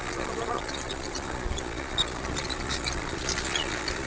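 Fishing boat's engine running steadily, a constant low hum.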